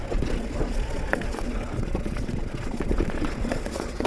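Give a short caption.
Mountain bike ridden over a rough trail: steady tyre and drivetrain noise with frequent sharp clicks and knocks as the bike jolts over the ground.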